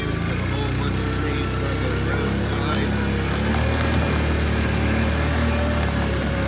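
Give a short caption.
A vehicle's engine running steadily under load, with a steady whine over it, while driving up a rough dirt track.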